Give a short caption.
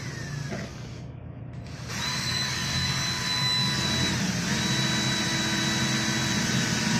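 Handheld power drill boring into the edge of wooden interior panelling.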